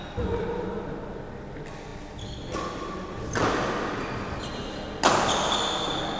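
Badminton rally in an echoing hall: rackets hitting the shuttlecock with several sharp strikes a second or two apart, the loudest two in the second half, with short squeaks of shoes on the wooden court floor between them.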